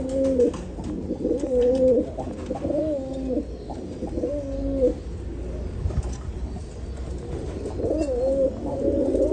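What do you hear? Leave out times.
Domestic high-flyer pigeons cooing in a loft: repeated low, rolling coos in long bouts.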